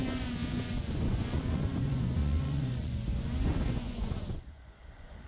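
Camera drone's electric motors whirring, a cluster of steady pitched tones with wavering upper tones as the throttle shifts. The sound drops sharply and goes duller about four and a half seconds in.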